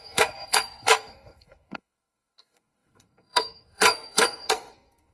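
Hammer tapping on a steel socket, metal on metal, each blow with a short bright ring: four quick blows about three a second, a pause, then four more. The socket is being used as a drift to press a new pillow-ball bearing evenly into an air-suspension top mount.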